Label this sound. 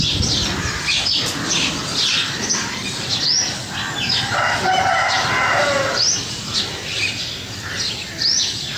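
birds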